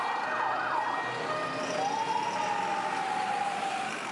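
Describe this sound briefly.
Several fire-brigade emergency vehicle sirens sounding together on a call-out.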